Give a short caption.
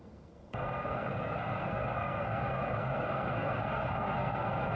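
General Electric E60C-2 electric freight locomotives approaching on the track, a steady whine of several layered tones over a running rumble, growing louder as they near.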